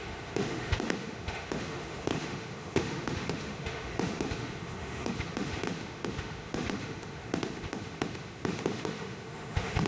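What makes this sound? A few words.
fireworks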